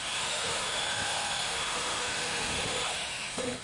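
A small electric motor running steadily, typical of an electric fillet knife cutting a fish on a cleaning board.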